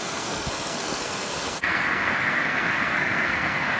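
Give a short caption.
Steady rush of a waterfall pouring into a rocky pool.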